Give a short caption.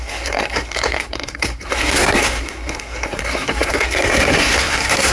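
Clear plastic packaging, a blister tray and bagged figure parts, crinkling and clicking as it is handled.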